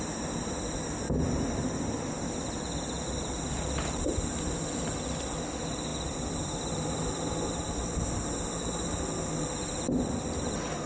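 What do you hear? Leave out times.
Distant aerial firework shells bursting about 3 km away.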